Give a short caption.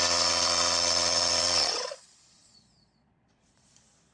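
McGraw 3-gallon oil-free portable air compressor's motor and pump running loud and steady.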